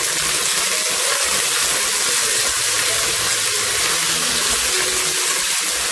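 Chicken wings sizzling steadily in hot oil in a pan, pan-frying with ginger, garlic and scallion whites until lightly browned on both sides.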